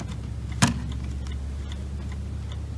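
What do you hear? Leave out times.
Howard Miller Webster mantel clock movement ticking faintly and steadily.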